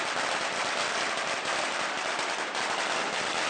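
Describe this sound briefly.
Firecrackers going off in a dense, rapid, unbroken run of cracks and bangs.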